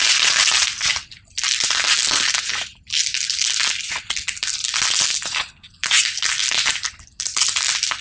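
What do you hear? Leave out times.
A dried clay figure with a painted shell and a white, crumbly core is crushed and torn apart by hand.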